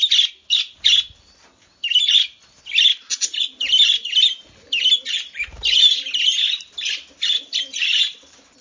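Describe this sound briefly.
A flock of budgerigars chattering and warbling, a dense run of quick chirps in bursts with short pauses between.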